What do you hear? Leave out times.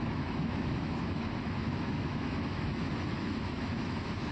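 New Holland CX8080 combine harvester running steadily while harvesting corn, a loud machine drone with a low hum.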